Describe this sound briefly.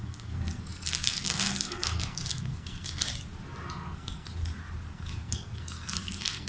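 Alexandrine parakeet biting and shaking a foil snack wrapper in its beak.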